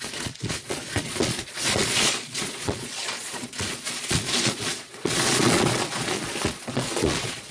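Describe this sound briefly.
Thin plastic wrapping bag crinkling and rustling as it is cut open with scissors and pulled off a cardboard appliance box, with short knocks as the box is handled.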